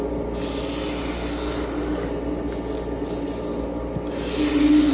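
Felt-tip marker drawn along a ruler on paper: a faint scratchy rub that swells near the end.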